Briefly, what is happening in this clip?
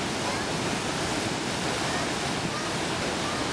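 Heavy ocean surf, with waves of 8 to 12 feet breaking, heard as a steady, continuous wash of crashing water.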